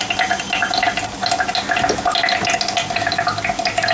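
Filtered water trickling and dripping from the outlet of a Brita filter cartridge into the jug's reservoir below, a quick, irregular patter of small drips. The water comes out slowly through the cartridge's small outlet hole as the filter works through the water poured in above.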